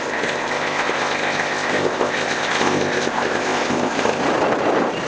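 Steady rushing noise of a slowly moving vehicle, as heard from a camera held out of its open window, swelling a little about one and a half seconds in.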